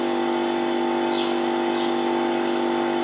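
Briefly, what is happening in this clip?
House sparrows chirping.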